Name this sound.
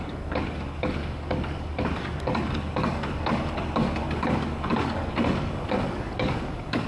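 train wheels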